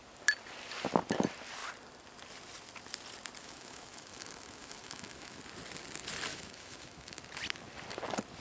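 A small kindling fire catching and crackling, with sharp snaps and the rustle of dry twigs and brush being handled and laid on it, most strongly about a second in and again near the end.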